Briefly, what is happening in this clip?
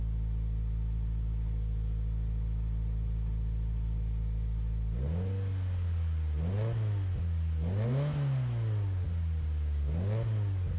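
Subaru WRX 2.0 L turbocharged flat-four idling through a Cobb catted J-pipe and Cobb titanium cat-back exhaust, with stock header.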